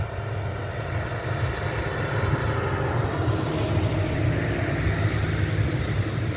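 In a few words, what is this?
freight train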